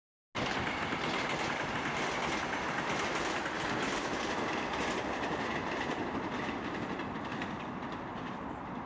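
ES1P 'Lastochka-Premium' electric multiple-unit train running through the stop, its wheels on the rails making a loud, steady rush of noise. The noise starts abruptly about half a second in and slowly fades as the train moves away.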